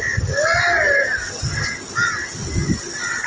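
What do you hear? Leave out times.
Crows cawing repeatedly, many short calls overlapping, over scattered low muffled bumps.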